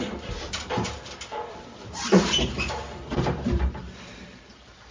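Heavy metal clunks and scraping as a 5 hp cyclone dust collector's motor assembly is manhandled and seated onto the collector housing, with the loudest knock a little over two seconds in. A man's strained voice breaks in briefly as it drops into place.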